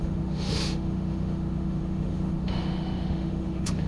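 A steady low hum with a short sniff just under a second in.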